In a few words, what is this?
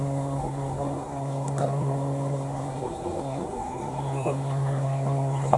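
aircraft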